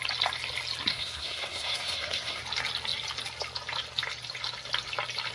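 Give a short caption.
Food frying in hot oil in a wok over a wood fire: steady sizzling dotted with frequent small pops and crackles.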